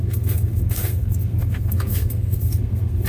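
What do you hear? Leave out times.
Cattle eating grain: many small, scattered crunches and clicks over a steady low hum.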